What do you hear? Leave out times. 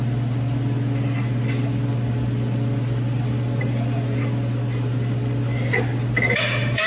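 Stamped steel ring gear clinking and ringing against the snowmobile's Team drive clutch as it is seated by hand.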